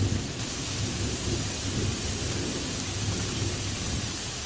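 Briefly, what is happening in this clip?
Thunderstorm: steady rain hiss.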